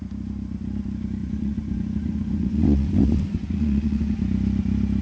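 Kawasaki Z750's inline-four engine idling through a short G&G Moto2 exhaust with its dB-killer removed, blipped twice in quick succession about three seconds in, then settling back to idle before the sound cuts off.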